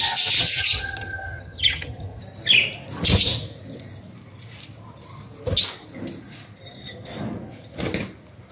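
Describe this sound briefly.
Pet budgerigars chirping.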